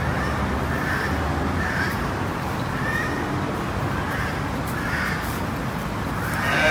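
A sheep bleats once near the end, a single loud wavering call under a second long, over a steady low background rumble.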